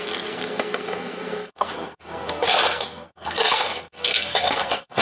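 Ice cubes dropped clattering into clear plastic cups, in several short bursts of clinks.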